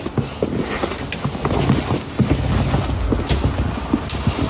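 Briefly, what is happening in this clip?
Snow boots crunching in fresh snow as a toddler steps and stomps through it: an uneven run of short crunches with a few sharper clicks.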